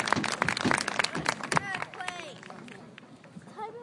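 Stadium audience clapping, loud at first and dying away after about two seconds, with a few spectators' voices calling out as the applause fades.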